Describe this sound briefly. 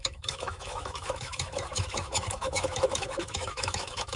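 A wooden stick stirring water in a metal pot: quick, irregular splashing with light ticks of the stick against the pot.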